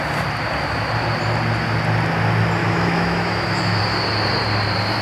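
Outdoor ambience: insects droning steadily at one high, even pitch, over a low steady hum.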